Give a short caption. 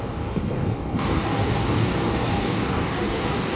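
Komatsu WT250E aircraft tow tractor running as it tows a jet airliner, mixed with steady apron engine noise and a constant high whine.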